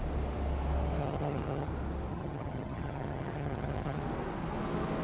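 Steady low rumble with a deep hum underneath that stops about three seconds in.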